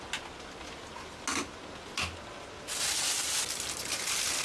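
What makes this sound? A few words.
water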